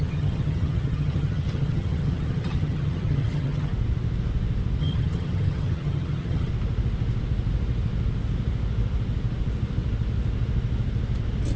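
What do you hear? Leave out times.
Steady low rumble of surrounding road traffic and wind on the microphone of a camera riding on an electric scooter.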